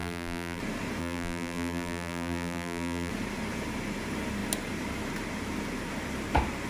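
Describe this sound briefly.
Food simmering in liquid in a covered stainless steel pan: a steady bubbling hiss with scattered sharp clicks and clinks, over a low pulsing hum.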